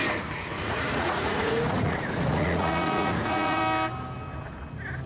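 A car pulling away, its engine note rising, then two short toots of the car horn.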